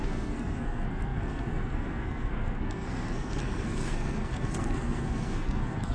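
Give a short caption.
Wind buffeting the microphone in a steady low rumble, with a few faint clicks from a spinning reel being cranked while a hooked fish is played.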